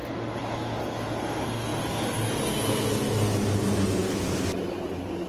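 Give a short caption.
A formation of turboprop aircraft, twin- and single-engine, flying past overhead.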